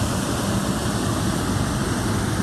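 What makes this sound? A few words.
balloon burner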